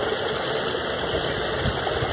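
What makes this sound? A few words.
weir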